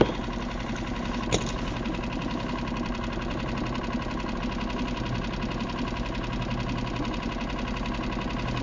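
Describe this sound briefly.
Boat engine idling steadily, with a few light clicks and taps from hook and line being handled.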